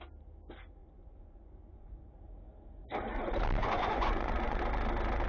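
Hino 500 truck's diesel engine cranked by the starter about three seconds in, catching almost at once and then running loud and steady at idle, heard close up from above the engine. Two faint clicks come before it.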